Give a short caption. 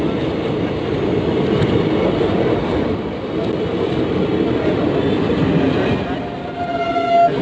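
Passenger train coaches rolling past close by, a steady rumble of wheels on the rails throughout.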